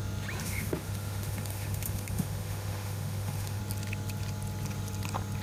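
Mother cat licking and tending her newborn kitten: soft, faint wet clicks over a steady low hum, with a brief faint squeak about half a second in.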